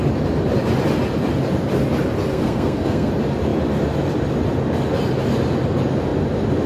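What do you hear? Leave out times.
NYC subway R62 car heard from inside as it rides the elevated line: a steady rumble of steel wheels on rail with sharp clicks over rail joints. The sound has just risen as the train picks up speed out of the station.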